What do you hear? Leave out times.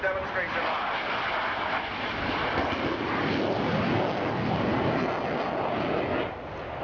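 Two CF-101B Voodoo jet fighters, each with twin Pratt & Whitney J57 afterburning engines, passing low with afterburners lit.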